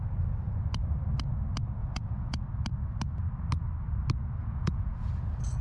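A hammer driving a steel tent stake into firm ground: about ten sharp ringing strikes, two to three a second, the last few more spread out. A steady low rumble runs underneath.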